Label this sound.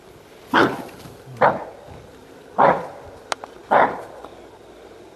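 bushbuck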